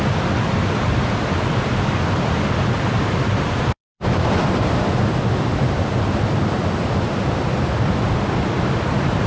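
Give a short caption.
Steady rushing of a slowly flowing river.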